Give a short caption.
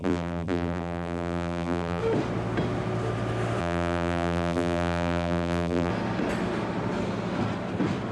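Train rolling past, its wheels clicking over the rail joints in an irregular clickety-clack.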